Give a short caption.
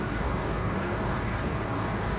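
An engine running steadily without change.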